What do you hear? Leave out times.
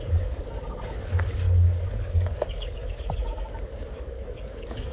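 Muscovy ducklings peeping softly in many short, scattered calls as they forage, with a few brief low rumbles of wind or handling on the microphone.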